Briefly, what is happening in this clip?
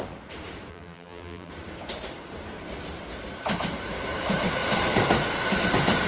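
A Keisei 3000-series electric commuter train pulls out, its motor whine rising in pitch as it speeds up, with wheels clacking over the rail joints. After an abrupt drop in level, another Keisei commuter train runs in with a high whine that slowly falls in pitch as it brakes.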